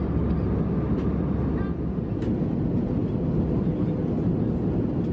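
Steady cabin noise of an Airbus A321 in flight: the even, low-heavy noise of the engines and the airflow, heard from a window seat. The deepest part of the noise drops slightly about two seconds in.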